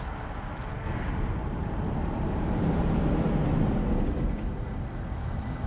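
Wind buffeting an outdoor microphone: a steady low rumble that swells and eases.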